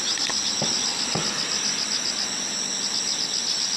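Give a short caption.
Insects chirping steadily in a high, pulsing trill, under sharp pops from distant fireworks bursting.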